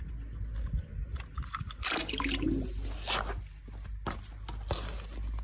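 A toy car dropped into pool water, with light handling clicks and two brief splashy knocks about two and three seconds in, over a low steady rumble.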